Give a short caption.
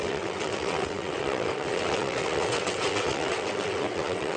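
Kawasaki R142A subway car running steadily, heard from inside the car: a continuous rumble of wheels on rail with scattered clicks.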